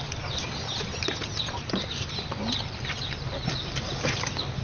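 Chickens clucking and cheeping in the background, with scattered sharp clicks and crackles as a knife cuts through crisp roast pig.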